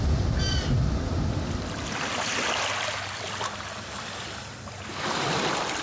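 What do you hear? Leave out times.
Small waves washing up on a sandy beach.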